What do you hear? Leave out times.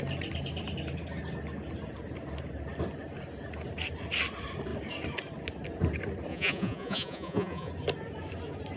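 Scattered light clicks and taps of hand work on small metal parts, over a low steady hum.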